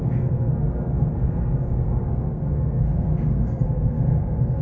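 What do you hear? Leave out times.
Steady low drone of a large car ferry's engines and machinery, heard on board while under way.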